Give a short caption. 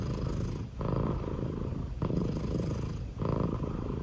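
Domestic long-haired tabby cat purring steadily.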